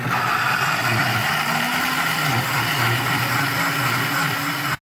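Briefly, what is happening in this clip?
Instant Ace Nova blender running at full speed, blending walnuts with coconut milk and water into a thick paste.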